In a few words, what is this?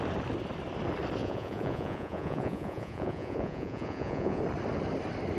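jet aircraft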